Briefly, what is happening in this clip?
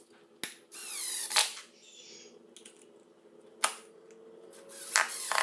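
Small cordless drill driving screws into a steel frame in several short bursts, with clinks of screws and metal parts being handled between them.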